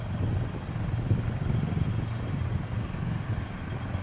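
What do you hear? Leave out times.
Twin-engine jet airliner on short final approach: a steady low rumble of its engines as it comes in to land.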